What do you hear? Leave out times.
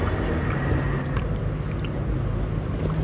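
Eating by hand: fingers mixing rice and chicken curry on a steel plate and scooping from a steel bowl, with soft chewing and a few light clicks. A steady low hum runs underneath.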